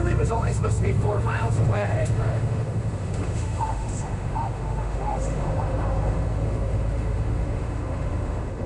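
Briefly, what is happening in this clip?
Steady low rumble of a semi truck's engine and road noise inside the cab, with indistinct voices coming and going.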